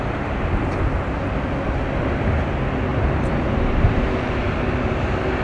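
Steady low rumble with a faint continuous hum, typical of a large ship's engines running under way.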